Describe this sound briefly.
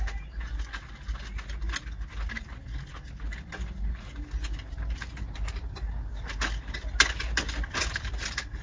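Stripped electrical wires being handled and twisted together with wire nuts: scattered small clicks and scrapes.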